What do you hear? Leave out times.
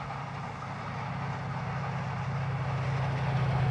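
Class 68 diesel locomotive on a TransPennine train approaching.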